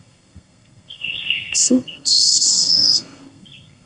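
A bird chirping: a few short, high chirps between about one and three seconds in, the last the loudest and nearly a second long, with a thin, slightly rising tone.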